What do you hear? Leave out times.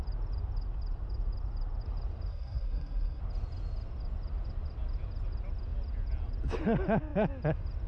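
Wind buffeting the microphone with a low, steady rumble, over a faint, even pulsing chirp of crickets.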